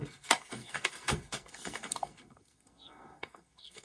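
Plastic cassette tape cases clicking and knocking against each other as they are sorted through and one is picked up: a scattered run of small clicks in the first half.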